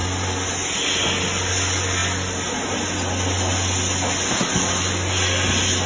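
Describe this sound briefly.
Electric pan motor of a remote-controlled LED searchlight running with a steady low hum that drops out briefly a few times as the head turns and stops.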